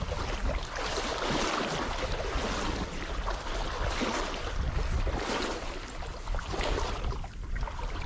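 Running stream water with wind buffeting the microphone, a heavy uneven low rumble under a rushing hiss that rises and falls.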